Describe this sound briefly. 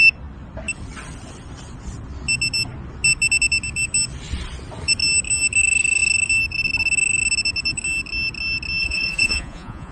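Handheld metal-detecting pinpointer probe beeping with a high, shrill tone as it is worked through soil.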